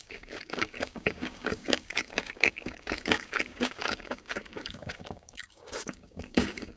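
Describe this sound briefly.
A person chewing and biting into grilled chicken, with close, irregular wet mouth clicks.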